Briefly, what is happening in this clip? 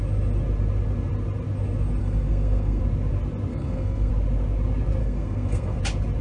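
Steady low rumble and hum inside a Class 91-hauled passenger coach.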